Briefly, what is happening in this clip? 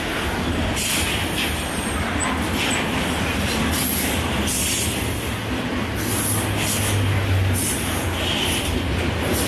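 Double-stack intermodal container train rolling past: a steady rumble of steel wheels on rail, with short sharp clicks and squeaks now and then.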